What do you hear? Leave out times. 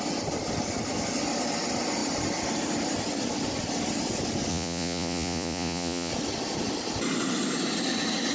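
Model turbine jet engine on an RC buggy running steadily.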